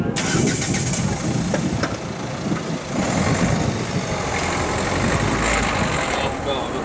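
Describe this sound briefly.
A van engine running as it pulls away down a street.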